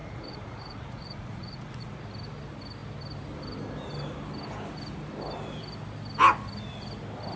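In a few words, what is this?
dog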